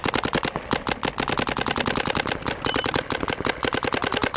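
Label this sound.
paintball gun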